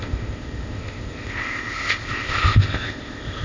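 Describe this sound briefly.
Skis scraping and sliding slowly through snow, with a low wind rumble on the camera's microphone and several sharp knocks spread through.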